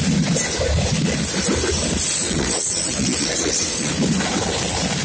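Freight train cars, covered hoppers and then tank cars, rolling past on the rails with a steady rumble and rattle of wheels and trucks. Brief high-pitched squeals come a few times in the first half.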